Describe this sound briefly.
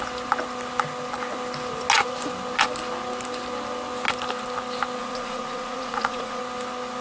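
Carving knife slicing shavings off a small butternut pen blank: short, crisp cutting clicks at irregular intervals.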